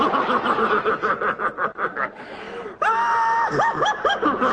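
Laughter, which dips for a moment a little past the middle and comes back louder at about three seconds.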